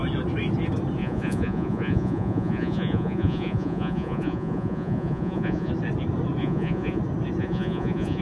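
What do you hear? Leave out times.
Steady cabin rumble of a Boeing 737 MAX 8 in flight, with a cabin-crew announcement coming over the cabin speakers above it.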